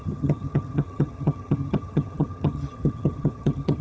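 Rubber mallet tapping a natural stone paving slab down into its cement bed to level it: a steady run of dull knocks, about four a second, starting about half a second in.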